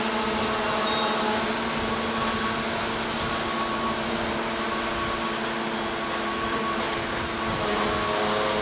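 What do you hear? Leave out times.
Large mobile crane's diesel engine running steadily.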